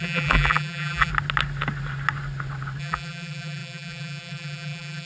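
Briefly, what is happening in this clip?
2002 Yamaha SX Viper 700 snowmobile's three-cylinder two-stroke engine idling steadily. Scattered sharp knocks and clicks sound over it.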